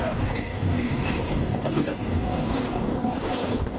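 A train rolling directly over the track at very close range: a loud, steady rumble with the irregular clatter of wheels over the rails.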